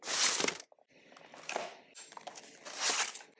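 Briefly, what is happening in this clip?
Plastic film on a ready-meal tray being slit and peeled with a knife, a run of crinkling, tearing strokes.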